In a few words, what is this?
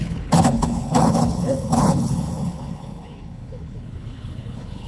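truck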